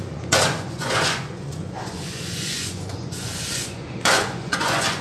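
Hand trowel scraping and smoothing wet cement mortar onto a concrete shelf edge in about five short strokes, over a steady low hum.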